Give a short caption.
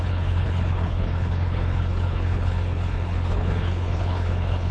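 A steady low rumble that does not change.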